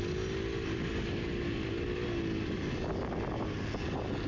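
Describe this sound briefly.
Small motorcycle engine running on a dirt trail, its pitch rising and falling as the throttle is worked.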